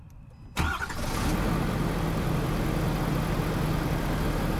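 Ford F-350 Super Duty pickup's engine starting suddenly about a second in, then running steadily at idle.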